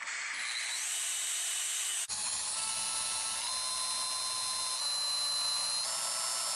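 DeWalt cordless die grinder running at high speed. Its motor whine rises as it spins up, and about two and a half seconds in it jumps to a louder, steady running. The pitch then steps up and down a few times as the variable speed dial is changed.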